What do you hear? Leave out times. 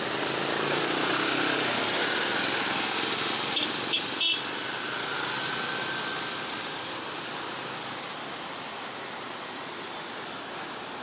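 Street traffic.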